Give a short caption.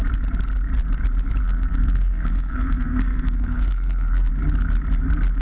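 Steady wind buffeting and rolling rumble on a handlebar-mounted camera as a bike rides over rough track and broken tarmac.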